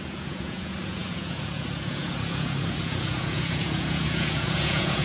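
A motor vehicle's engine running, a steady low hum that grows steadily louder as it approaches.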